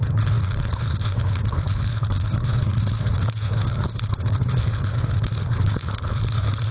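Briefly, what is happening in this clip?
Mountain bike ridden fast along a dirt trail: a steady loud low rumble of wind on the microphone, with constant rapid rattling and knocking from the bike over the rough ground.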